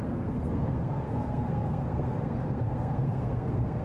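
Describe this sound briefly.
Steady low rumble of an N700 Series Shinkansen train running, heard from inside the passenger cabin.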